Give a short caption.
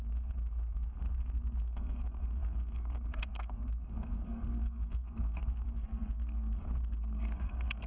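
Mountain bike rolling along dirt singletrack, heard through a GoPro's microphone: constant wind buffeting and rumble from the tyres on the trail, with scattered clicks and rattles from the bike over bumps.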